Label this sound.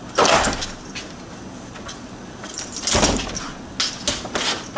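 doorknob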